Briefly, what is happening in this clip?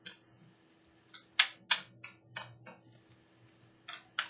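A deck of oracle cards being shuffled hand to hand: quick runs of crisp clicks and slaps as small packets of cards drop against the deck.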